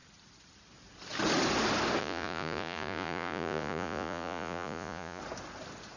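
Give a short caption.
Rain falling steadily with two claps of thunder.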